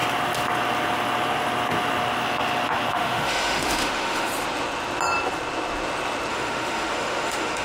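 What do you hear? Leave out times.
A pan of broth simmering on a Samsung induction cooktop, with a steady hiss of bubbling and a faint high whine from the hob. A wooden spoon, chopsticks and containers tap and clink against the pan throughout.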